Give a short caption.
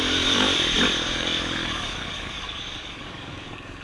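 The engine of an off-road racing machine, heard from its own onboard camera, revving up and down again and again as it is ridden hard over a dirt track.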